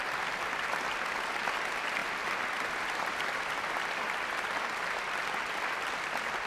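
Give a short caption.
Concert audience applauding steadily: dense, even clapping with no break.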